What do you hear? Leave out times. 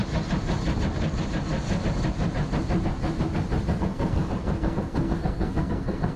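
Steam locomotive 34028 Eddystone, a rebuilt Bulleid West Country class three-cylinder Pacific, working hard under way, with quick, even exhaust beats and a steady hiss of steam over the rumble of its running gear.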